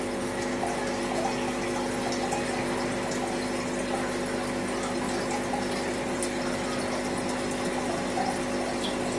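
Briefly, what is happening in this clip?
Aquarium water bubbling and trickling, with a constant fizz of small air bubbles breaking, over a steady hum.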